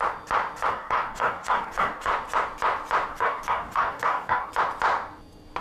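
Kitchen knife thinly slicing a garlic clove on a cutting board: quick, even taps of the blade on the board, about four a second, stopping about four and a half seconds in.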